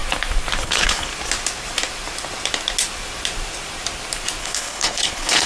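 Thin plastic bag crinkling and rustling in the hands as it is opened, with scattered crackles that are a little louder about a second in and again near the end.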